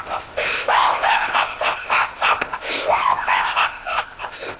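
High-pitched laughing and giggling, with several voices overlapping in quick rising-and-falling bursts.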